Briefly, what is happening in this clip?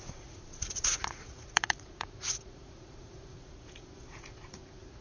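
A cat chewing treats from a plastic puzzle feeder: scattered small crunches and clicks.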